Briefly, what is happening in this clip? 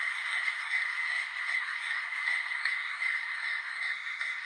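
Sound decoder in an HO scale Alco C424 model locomotive, playing through its small onboard speaker: the diesel prime mover running steadily. The horn is blown in the grade-crossing pattern of two long blasts, one short and one long, after which the engine sound runs on alone.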